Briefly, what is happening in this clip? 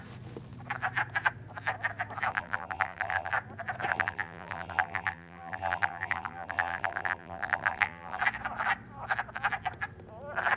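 Breeding chorus of wood frogs: many short calls overlapping in dense runs.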